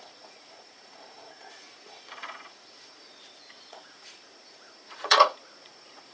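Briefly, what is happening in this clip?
Light clicks and knocks of hand tools and a hose clamp while fitting a radiator hose.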